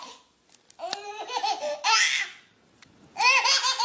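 Baby laughing hard in repeated short, high-pitched bursts, with a brief pause before another bout near the end.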